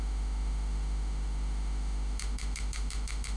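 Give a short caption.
Super EZ Graver handpiece hammering a 120-degree carbide graver into 304 stainless steel. It goes in two runs of strikes.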